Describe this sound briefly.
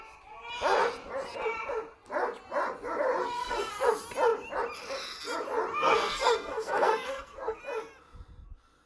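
A sound-design soundscape of dogs barking, yelping and whimpering over one another, mixed with voices.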